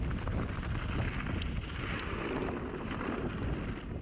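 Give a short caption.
YT Capra Core 1 MX full-suspension mountain bike descending fast: wind rumbling over the camera microphone, tyres rolling over rocky dirt and wooden ramp boards, and the bike rattling.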